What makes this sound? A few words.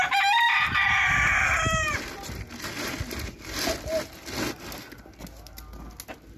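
rooster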